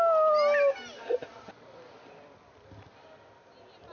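A child's long, steady 'uuuh' ghost howl meant to scare, dropping slightly in pitch as it ends about a second in. Faint rustling and small knocks follow.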